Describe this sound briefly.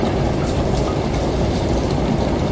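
Layered ambience of a washing machine droning through its cycle, mixed with a running shower and rain heard from indoors.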